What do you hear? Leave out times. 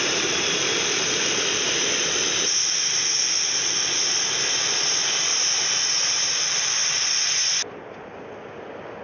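Tu-95MS bombers' Kuznetsov NK-12 turboprop engines running on the ground, a loud steady turbine whine and hiss over propeller noise.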